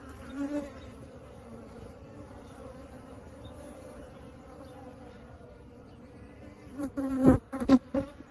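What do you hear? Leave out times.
Honeybee swarm nesting in a brick wall cavity, a steady buzzing hum of many bees in flight. Several brief, louder buzzes and knocks come close to the microphone.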